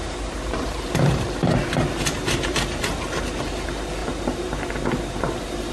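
A plastic slotted turner knocking and scraping against a pan as a poached egg is lifted out of the water. A cluster of sharp knocks comes about one and a half seconds in, with a few lighter clicks later, over a steady faint hum.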